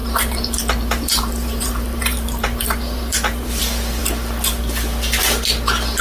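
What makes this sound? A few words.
chewing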